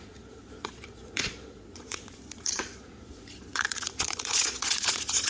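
Foil wrapper of a trading-card pack handled with a few light crinkles, then torn open from about three and a half seconds in, with quick, dense crinkling and tearing.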